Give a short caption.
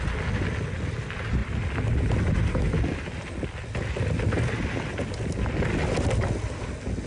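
Mountain bike descending a dusty dirt trail at speed: wind buffeting the microphone in gusts over the rumble of tyres on dirt, with a few sharp knocks as the bike hits bumps.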